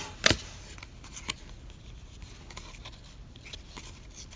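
Topps baseball cards being flipped through by hand: faint sliding and rubbing of card stock, with a sharp snap about half a second in and a lighter click about a second later.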